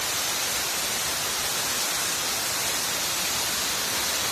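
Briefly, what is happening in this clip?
Waterfall and fast mountain stream: a steady rush of white water pouring over rocks.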